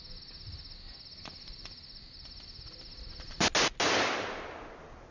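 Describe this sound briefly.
Crickets chirping steadily.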